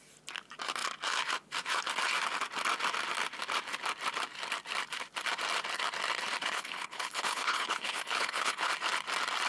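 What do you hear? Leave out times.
Small chewing-gum packet handled and crinkled right up against a microphone.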